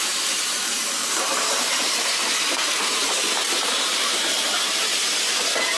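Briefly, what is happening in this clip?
Model railway trains running on the layout: a steady rolling hiss, with a few sharp clicks.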